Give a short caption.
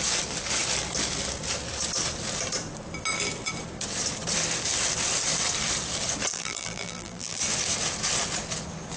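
Brown paper rustling and crinkling in repeated bursts as fried crinkle-cut fries are handled in a paper-lined bowl, with a few light clicks of a plate and fries being set down.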